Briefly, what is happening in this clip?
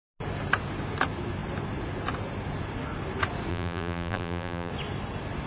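Silence.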